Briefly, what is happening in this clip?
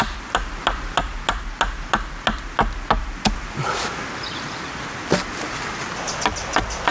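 Hatchet carving a green ash paddle blank.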